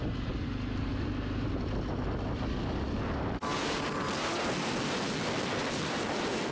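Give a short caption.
Suzuki KingQuad ATV engine running steadily while cruising on pavement, heard from the rider's seat.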